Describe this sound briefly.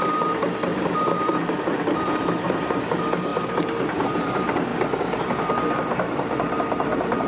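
A heavy demolition excavator, a Liebherr R930, running steadily with machinery noise and a few faint knocks.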